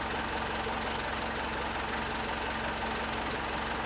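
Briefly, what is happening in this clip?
Forklift engine idling steadily, an even, unchanging running note.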